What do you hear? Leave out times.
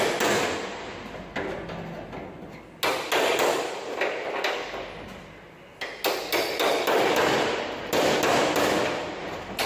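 Hammer blows on a steel drift held against the hinge of an old steel truck bonnet, knocking out rivets that have been ground down to free the hinge.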